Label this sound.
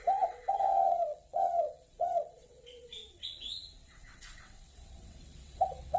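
dove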